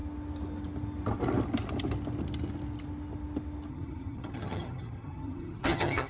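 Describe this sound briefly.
Gaskin-bodied rear-loader garbage truck running at the curb, its engine and hydraulics giving a low rumble and a steady hum.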